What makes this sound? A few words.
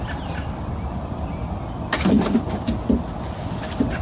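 dog footsteps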